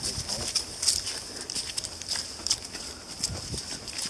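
Footsteps walking on a dirt trail strewn with dry fallen leaves, about three steps a second.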